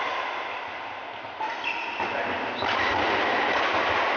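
Badminton rackets striking a shuttlecock in a doubles rally, echoing in a large hall: one sharp hit at the start, then several more from about one and a half seconds in, growing louder near the end.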